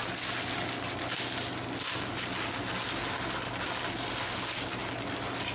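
A diamond painting canvas and its plastic film and paper rustling and crinkling as they are handled and rolled up by hand, with a few sharper crackles.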